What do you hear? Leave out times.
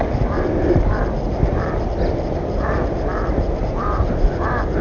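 Birds calling outdoors.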